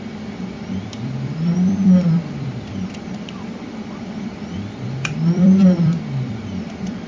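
A small motor speeds up and slows down twice, its whine rising and then falling in pitch each time, over a steady low hum with a few light clicks.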